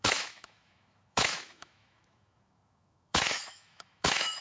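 Four semi-automatic shots from a Stribog SP9A3G 9mm delayed-blowback carbine, unevenly spaced: two about a second apart, then a pause, then two more close together near the end. A faint sharp tick follows some shots, and a metallic ringing lingers after the last two.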